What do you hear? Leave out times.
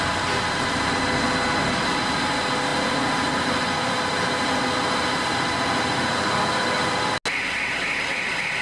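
Orkel MP2000 silage compactor baler running at work, a steady mechanical hum and clatter with several steady whining tones.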